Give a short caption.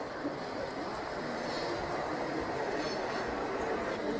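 Z-scale model train of tank wagons rolling past along the track, a steady running sound of the tiny wheels on the rails.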